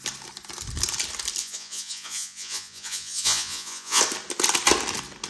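Foil wrapper of a trading card pack crinkling as it is torn open and pulled off by hand, with louder crackling bursts in the second half.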